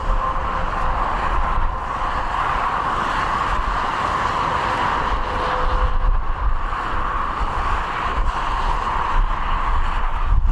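Gusting storm wind buffeting the microphone, over the steady drone and whine of a twin-turboprop airliner on its landing approach.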